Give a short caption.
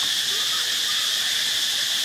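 Steady high insect drone running without a break, with a few faint short chirps over it.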